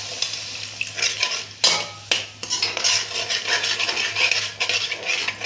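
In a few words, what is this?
stirring pan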